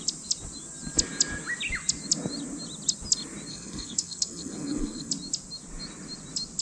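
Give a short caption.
Cicadas droning steadily at a high pitch.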